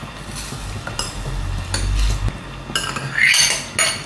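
A steel spoon scrapes and clinks against a glass bowl as washed basmati rice is pushed out of it into a pot of boiling water. There are scattered light clinks, with the loudest scraping clatter about three and a half seconds in.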